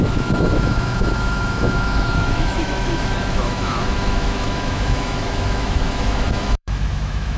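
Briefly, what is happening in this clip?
Steady low engine and road-traffic rumble.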